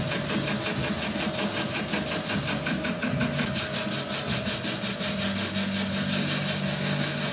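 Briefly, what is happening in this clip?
Metal lathe (Myford ML7) turning off the rest of a sawn-off stub on a steel eccentric strap: an interrupted cut.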